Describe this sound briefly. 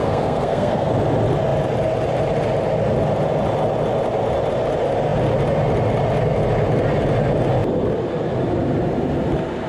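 Steady loud rush of jet engine and airflow heard from inside the cockpit of a Blue Angels F/A-18 in flight, with a faint high whine running through it. Late on, the noise eases a little and loses its hiss.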